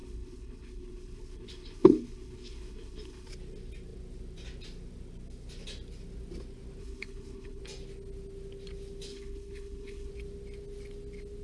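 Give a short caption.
Small metal lathe parts and tools being handled and set down: a few sharp knocks and clinks with lighter clicks between them.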